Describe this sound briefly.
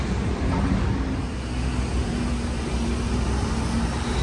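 Road traffic on a city street.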